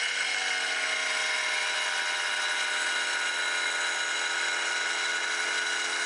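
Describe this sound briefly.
Electric wet tile saw with a diamond blade running and cutting through a rock, a steady whine with the grind of stone.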